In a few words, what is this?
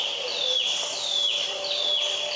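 animal call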